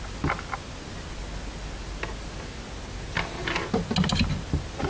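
Light clicks and taps of a soldering iron and small tools being picked up and handled on a wooden workbench. They are sparse at first, with a busier run of clicks and knocks in the second half.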